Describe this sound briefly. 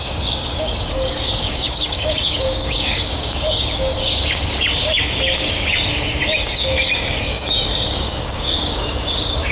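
Many small birds chirping and twittering in quick, overlapping calls.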